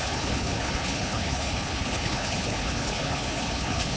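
Road traffic moving through a flooded street in heavy rain: vehicle engines under a steady wash of rain and water noise.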